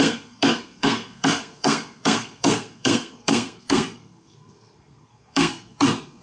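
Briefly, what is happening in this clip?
Hammer driving 2-inch nails into 3/4-inch plywood.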